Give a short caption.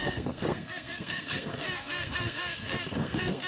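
Nitro RC buggy's small two-stroke glow engine revving up and down in quick rising-and-falling blips.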